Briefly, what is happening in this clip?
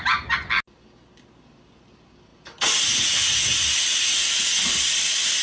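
Electric pressure rice cooker venting steam through its release valve: a loud, steady hiss that starts suddenly and keeps going.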